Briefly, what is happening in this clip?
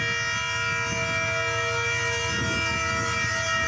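A railway locomotive's chord air horn sounds three long blasts.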